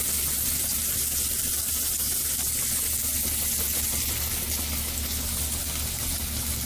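Grilled lamb chops and vegetables sizzling faintly in oil in a ceramic grill pan, fully browned and done. It is a soft, even crackle that fades slowly, over a low steady hum.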